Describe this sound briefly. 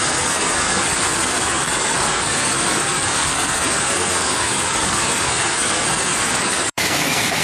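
Heavy hail pelting down on pavement, ground and trees: a dense, steady clatter.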